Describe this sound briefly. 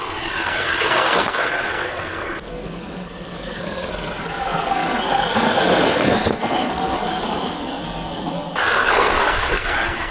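WLToys 124019 RC buggy's electric motor whining as the buggy drives back and forth past the listener.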